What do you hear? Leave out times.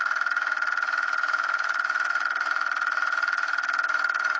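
Film projector running: a steady mechanical whir with a constant high-pitched whine over hiss and a low hum.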